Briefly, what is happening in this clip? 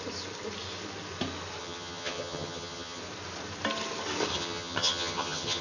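Beef frying in masala in an aluminium pot, sizzling steadily while a wooden spatula stirs it and now and then scrapes and knocks against the pot. This is the bhuna stage, browning the meat for beef karahi.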